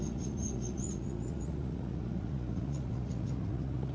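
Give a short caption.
Steady low machine hum in the motorhome's interior.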